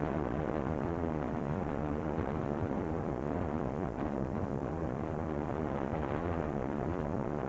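Steady rushing noise, heaviest in the low and middle range, with no distinct events: the noise of a blank, unrecorded stretch of videotape playing back on a VCR.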